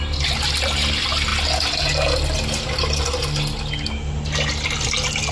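Water poured from a clay pot into a larger clay pot, splashing steadily as it fills and stopping about four seconds in, followed by a shorter splash near the end.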